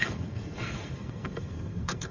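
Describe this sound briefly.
Low steady rumble of a stopped vehicle with its cabin noise.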